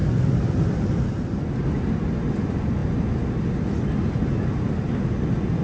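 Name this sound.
airplane cabin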